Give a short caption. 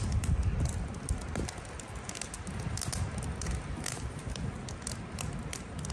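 A freshly lit wood fire of split logs in a steel fire ring, crackling with irregular sharp pops as it catches.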